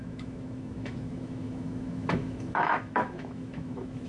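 A few short knocks and clinks of small makeup containers and a cup being handled and set down on a tabletop, over a faint steady hum.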